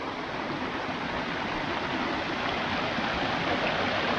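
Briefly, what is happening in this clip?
Steady rushing of a waterfall, an even wash of water noise that grows slightly louder.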